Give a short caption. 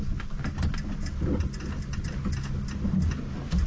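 Clicks, knocks and light rattles of hands working a throttle-lock cable and fittings under a truck's dashboard.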